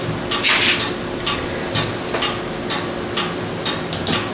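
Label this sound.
clock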